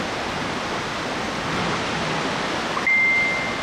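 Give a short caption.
Steady rushing water of a waterfall.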